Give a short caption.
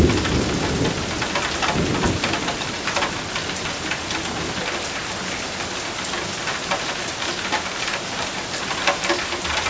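Thunderstorm: steady rain falling, with many sharp drop ticks.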